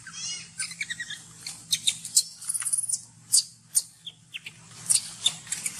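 Baby macaque giving thin, high-pitched squeals that waver up and down, then a run of short, sharp, shrill chirps.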